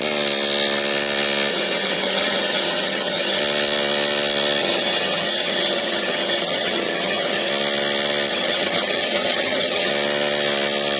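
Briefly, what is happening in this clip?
Miniature single-cylinder, single-acting brass steam engine running fast on compressed air at 3 to 6 psi: a loud hiss of exhausting air over a high buzzing hum set by the engine's speed.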